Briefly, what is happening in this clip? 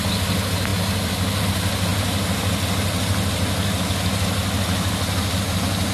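Four-wheel paddlewheel aerator running on a fish pond. Its motor hums steadily while the paddle wheels churn and splash the water to aerate it.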